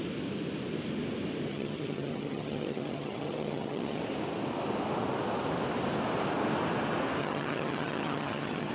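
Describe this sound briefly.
Ocean waves breaking.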